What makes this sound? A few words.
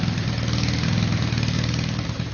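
tiller engine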